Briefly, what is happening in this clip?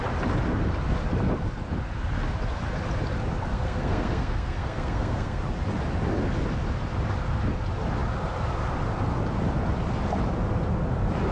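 Steady wind noise buffeting the microphone over fast tidal current rushing and splashing around concrete bridge pilings and the kayak.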